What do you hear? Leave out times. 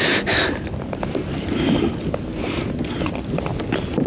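Small waves lapping and slapping against the hull of a plastic fishing kayak.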